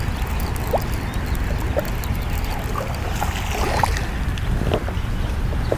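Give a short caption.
Steady low wind rumble on the camera microphone, with faint scattered clicks of a baitcasting reel being cranked.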